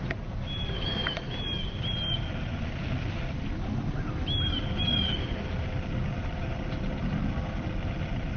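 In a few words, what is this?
bird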